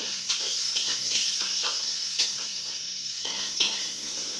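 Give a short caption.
Salted fish bone pieces sizzling in oil in a steel wok, with a metal spatula scraping and clinking against the wok as they are stir-fried.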